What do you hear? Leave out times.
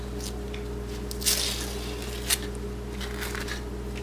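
Wax paper being peeled off the underside of a baked cake, with soft rustling and a few short clinks and knocks against a stainless steel plate as the cake is handled, over a steady low hum.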